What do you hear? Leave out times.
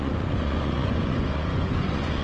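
Motocross motorcycle engines running and revving, with the pitch rising and falling again and again throughout.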